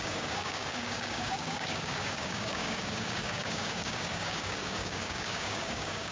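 Rain-curtain fountain: many thin streams of water falling from an overhead ring and splashing down, a steady, even hiss like heavy rain.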